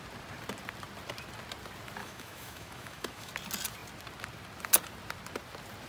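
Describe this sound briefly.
Light rain pattering, with scattered small clicks of snap ring pliers and a snap ring being worked into a tractor's front axle knuckle.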